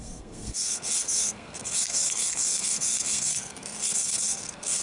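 An electro-mechanical haptic squeeze device whirring with a high, raspy sound in several short stretches as its spring-loaded aluminium pressure plates are squeezed and let go.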